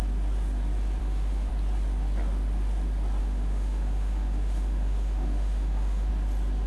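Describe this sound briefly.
A steady low hum with faint background noise and no change in level.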